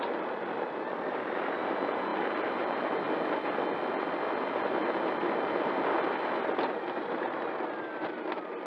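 E-flite Timber X's brushless electric motor and propeller spinning on the ground, heard close up: a steady rushing prop noise with a faint motor whine. Near the end the whine dips and rises in pitch as the throttle changes.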